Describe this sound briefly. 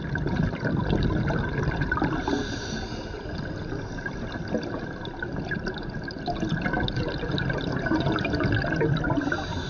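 Scuba diver breathing through a regulator underwater.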